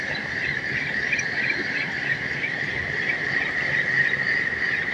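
A steady, high-pitched chorus of calling animals, a continuous shrill hum with small flickers on top.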